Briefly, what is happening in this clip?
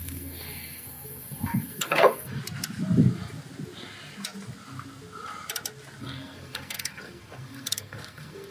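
Ratcheting wrench loosening steel EGR pipe bolts: scattered clicks and metal knocks.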